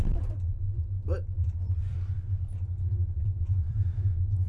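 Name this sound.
aerial tram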